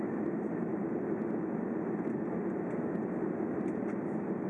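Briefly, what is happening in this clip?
Steady engine and airflow noise inside the cabin of an Airbus A330 climbing after takeoff, deep and even throughout.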